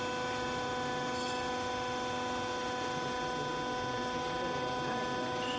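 Steady electric machine hum made of several steady tones, unchanging throughout, typical of a hydraulic baler's electric motor and pump running idle.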